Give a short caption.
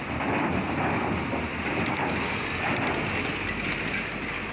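Heavy trucks driving off a ferry onto the steel ramp: diesel engines running with irregular clunks and rattles as the wheels roll over the ramp plates.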